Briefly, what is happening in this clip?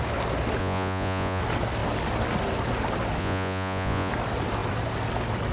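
Boat engines running at idle speed.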